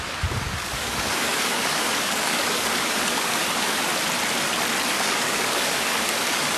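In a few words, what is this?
creek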